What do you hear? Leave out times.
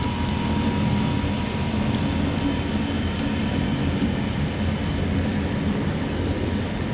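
N scale model freight locomotives and cars running past on the track.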